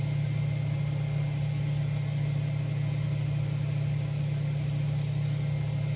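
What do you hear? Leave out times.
Cobbler's finishing machine running with a steady motor hum, and a hiss as a shoe is held against its spinning wheel.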